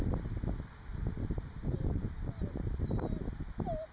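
A dog whining briefly near the end, a short high rising whimper followed by a falling whine, over a steady rumble of wind on the microphone.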